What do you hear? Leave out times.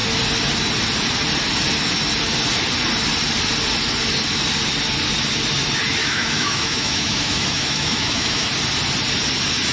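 PVC pipe extrusion line running: steady machine noise with a high, even whine over it.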